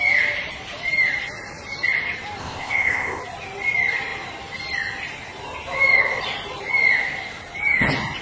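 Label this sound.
animal call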